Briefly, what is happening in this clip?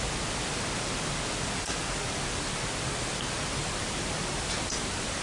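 Six short, sharp clicks at irregular intervals over a steady low hiss.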